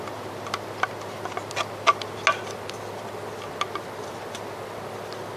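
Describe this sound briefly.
Scattered light clicks and taps against a quiet background.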